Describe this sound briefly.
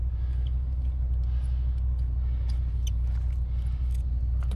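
Steady low rumble with a few light clicks and taps scattered through it.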